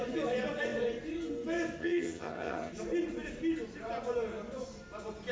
Drunk people at the local bar. How this could be painful for neighbours everyday...